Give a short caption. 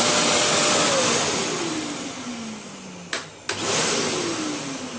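Toughmaster 1000-watt wet-and-dry cyclonic vacuum motor running steadily.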